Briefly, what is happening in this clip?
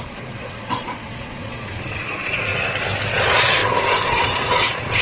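Raw chicken breast strips frying in hot oil in a nonstick pan, stirred with a wooden spoon.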